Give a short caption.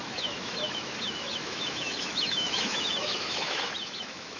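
Birds at a duck pond.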